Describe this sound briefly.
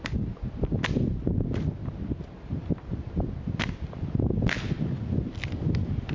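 Dry branches being handled and broken, with rustling and several sharp cracks as the wood snaps.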